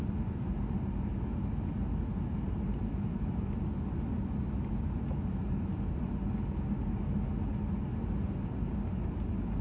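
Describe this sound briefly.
Cabin noise inside a Boeing 737-800 taxiing after landing.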